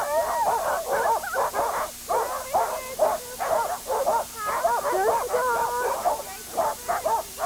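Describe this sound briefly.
A team of harnessed sled dogs barking, yelping and whining all together without a break, many voices overlapping into a continuous din, the typical clamour of a hitched team waiting to run.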